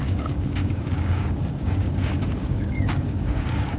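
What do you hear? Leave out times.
A compacted lump of sand-cement mix squeezed and broken apart by hand, giving soft gritty crunching and scattered sharp crackles. A steady low rumble of wind on the microphone sits under it and is the loudest sound.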